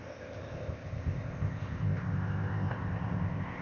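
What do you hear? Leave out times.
Street traffic: the engines of cars and motor scooters running, with a low engine hum that grows gradually louder as vehicles come closer.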